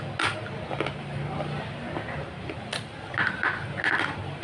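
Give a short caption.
Eating sounds: a spoon clicking against the mouth and dish, with mouth smacks while chewing.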